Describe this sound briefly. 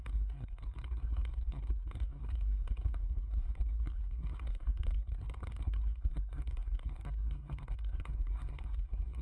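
Mountain bike riding a rough dirt track, heard through a handlebar-mounted camera: a steady deep rumble of wind and vibration on the microphone, with tyre noise and an occasional knock or rattle from the bike.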